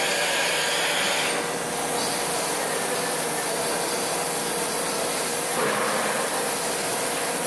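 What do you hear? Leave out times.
Steady rushing machine noise with a faint steady hum, from a CNC bridge mill running.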